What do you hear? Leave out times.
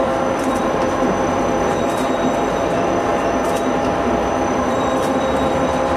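Horizontal flow-wrap packaging machine running: a steady mechanical whir with several steady whining tones and occasional sharp clicks.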